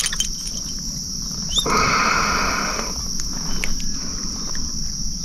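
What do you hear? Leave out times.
Insects chirring steadily in a high, even pitch, over irregular clicks, knocks and rustles of handling close to the microphone.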